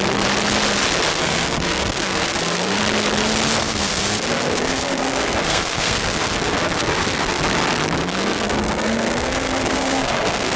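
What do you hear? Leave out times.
Snowmobile engine running under way, its pitch rising and falling again and again as the throttle is worked, with wind buffeting the microphone.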